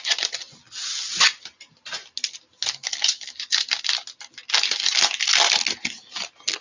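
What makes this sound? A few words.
foil wrapper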